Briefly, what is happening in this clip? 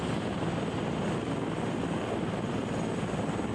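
Eurocopter UH-72 Lakota twin-turbine helicopter running with its rotors turning, loud and steady.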